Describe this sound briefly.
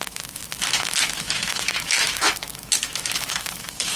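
Black tape being ripped off the roll in long rasping pulls and pressed down onto crinkling plastic sheeting, in repeated bursts of uneven length.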